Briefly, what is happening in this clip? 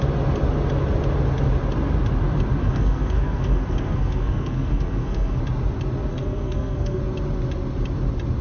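Toyota sedan engine and road rumble heard from inside the cabin while driving.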